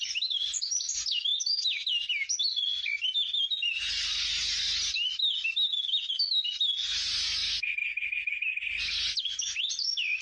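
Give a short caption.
Many birds chirping and twittering, a dense tangle of quick rising and falling notes.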